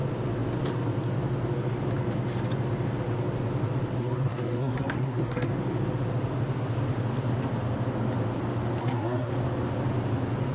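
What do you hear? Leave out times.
Steady low hum, with occasional short clicks and light knocks as plastic soda bottles are set onto store shelves.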